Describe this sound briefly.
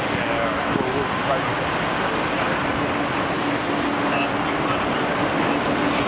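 Street traffic noise on a busy city street: a steady mix of vehicle engines and tyres, with passers-by's voices in the background.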